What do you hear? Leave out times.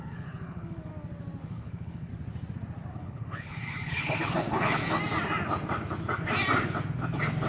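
Cats yowling and caterwauling.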